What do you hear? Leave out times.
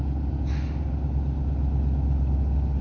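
Diesel locomotive of a freight train approaching slowly, its engine a deep steady rumble that grows gradually louder as it nears.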